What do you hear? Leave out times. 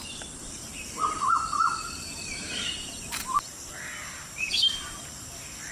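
Birds calling in woodland.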